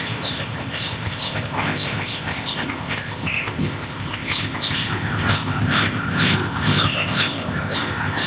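A silver carp being scraped and cut against an upright boti blade in short strokes, its scales coming away. Small birds chirp over and over in the background.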